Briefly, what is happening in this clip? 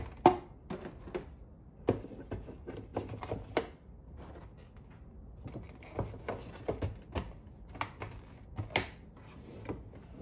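Clear plastic storage trays and plastic yogurt cups being handled and set down on a shelf: a string of irregular light clacks and knocks.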